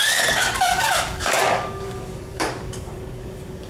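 Pull-down projection screen rolling up into its housing: a rattling whir for about a second and a half, then two knocks a second or so apart as it settles.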